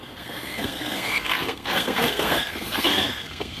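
Brushless electric motor and drivetrain of a Team Magic desert buggy RC car on a 6S battery, a high whine rising and falling in pitch several times as the throttle is worked at high speed, over a steady hiss of tyres on grass and dirt.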